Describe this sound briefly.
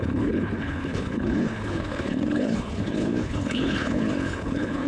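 Dirt bike engine, recorded from the bike itself, revving up and down continually as the throttle is worked over the trail.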